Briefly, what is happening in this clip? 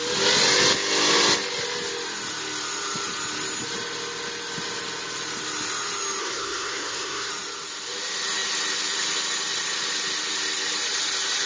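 Electric drill driving a homemade wood lathe, and an angle grinder working the spinning wooden blank.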